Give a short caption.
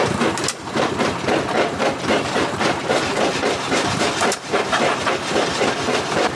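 Old stationary engines running with a fast, even chuffing and mechanical clatter.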